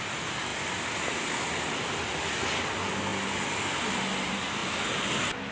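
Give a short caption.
Street traffic on a wet road: a steady hiss of tyres on wet asphalt with passing vehicles, a bus among them.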